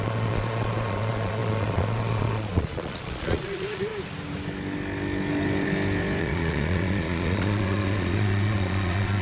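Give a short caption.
Yamaha 40 outboard motor running steadily under load while towing a wakeboarder.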